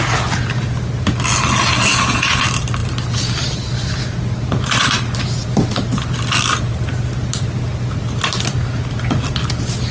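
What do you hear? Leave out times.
Paper crafting at a table: sheets of scrapbook paper handled and laid down.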